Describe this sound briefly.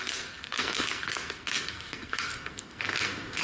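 Small clear plastic bag crinkling and crackling in the hands as a wired pushbutton switch is unwrapped from it.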